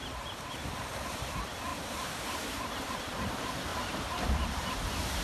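Ocean surf washing and breaking against sandstone sea cliffs, with a heavier surge of water against the rock near the end. Wind buffets the microphone, and a quick run of short faint calls repeats about three times a second.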